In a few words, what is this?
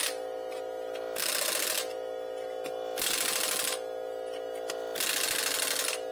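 impact wrench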